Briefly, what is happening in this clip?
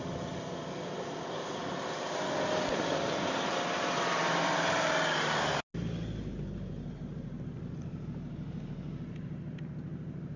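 Off-road 4x4 engines running as the vehicles climb a rutted dirt track.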